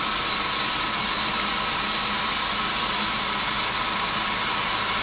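ProtoTRAK CNC bed mill milling an arc in quarter-inch aluminum plate under program control. The spindle and cutter run steadily, with a few faint steady tones over an even hiss and no change in pitch or level.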